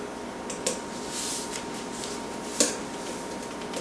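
Salt being shaken from a cardboard salt canister into a plastic tub of water: a few light clicks and taps from handling the canister, the loudest a little under three seconds in, with a brief soft hiss of salt pouring. A faint steady hum sits underneath.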